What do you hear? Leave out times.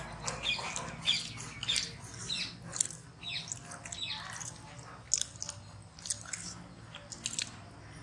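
Several people biting and chewing soft homemade donuts: irregular wet mouth clicks and chewing sounds.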